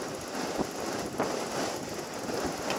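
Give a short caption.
Wind buffeting the microphone and water rushing and splashing past a sailboat under way, with a few sharp knocks.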